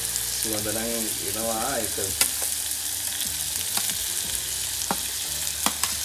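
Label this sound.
frying food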